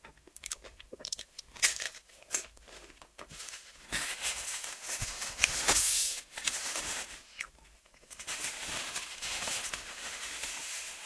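Close-miked chewing of a bite of BBQ chicken pizza, crunching on the crust with many small mouth clicks. In the second half come louder rustling stretches as a paper napkin crinkles in the hands.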